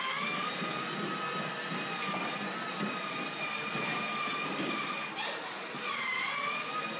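Electric motor and gearbox of a battery-powered VW Beetle ride-on toy car running with a steady whine, its pitch dipping briefly and recovering at the start and again about six seconds in. A few light knocks come a couple of seconds in as the plastic car rolls over the tile floor.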